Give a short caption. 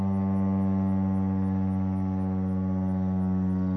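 Federal Signal STH-10 outdoor warning siren, with a Valley motor, winding down after its 2-minute alert. It sounds a low, many-toned chord that slowly falls in pitch, swelling gently in loudness.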